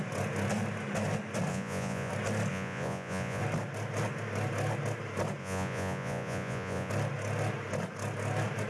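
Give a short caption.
Diesel engines of two John Deere pulling tractors running loudly together with a dense, rough pulse.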